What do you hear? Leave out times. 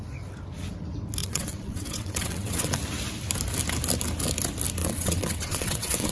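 Leaves and twigs rustling and crinkling as the chainsaw bar is brought up into a tree's leafy branches.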